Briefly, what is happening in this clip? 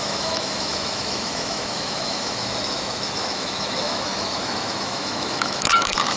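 Insects trilling steadily in the background.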